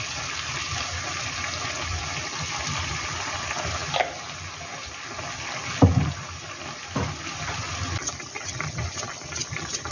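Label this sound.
simmering sauce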